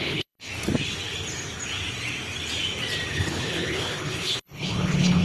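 Many caged songbirds chirping and twittering together, a dense chatter of short calls. The sound cuts out completely twice for a moment, and a low steady hum comes in near the end.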